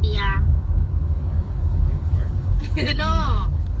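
Car driving along a paved road heard from inside the cabin with a window open: a steady low noise of tyres, engine and wind buffeting through the open window.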